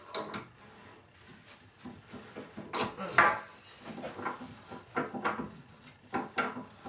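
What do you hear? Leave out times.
Bathtub drain flange being unscrewed with a drain removal tool turned by a screwdriver: irregular metal-on-metal scraping and clinking in the drain.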